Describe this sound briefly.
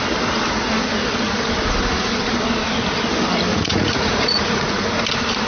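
Flies buzzing steadily around an elephant carcass.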